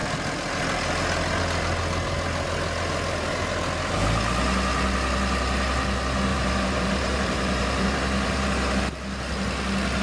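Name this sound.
tractor engine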